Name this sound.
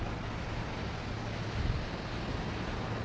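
wind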